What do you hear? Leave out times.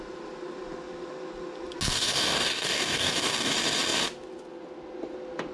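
MIG welder welding a spacer bushing onto a steering shaft.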